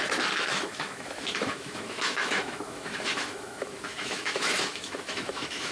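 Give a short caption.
Shiny gift-wrapping paper crinkling and ripping in irregular bursts as a child tears open a present.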